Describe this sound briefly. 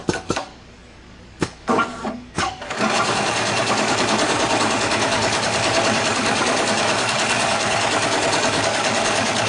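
Kingmax PSM-5020 computerized heavy-duty pattern sewing machine stitching thick webbing, a dense, steady needle clatter.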